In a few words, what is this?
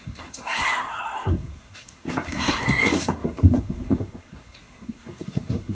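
cat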